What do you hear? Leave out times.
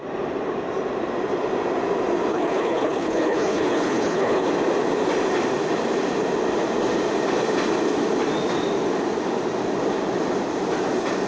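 New York City Subway G train cars running on the rails.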